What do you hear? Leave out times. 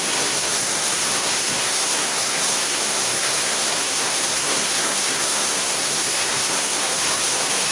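Small waterfall cascading over rocks into a pool: a steady, even rush of falling water, close and loud.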